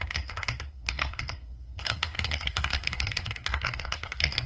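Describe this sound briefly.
Continuous fast typing on a plateless MK870 TKL mechanical keyboard with stock Gateron Baby Raccoon linear switches, tape and coin-weight mods and PBT Cherry-profile keycaps.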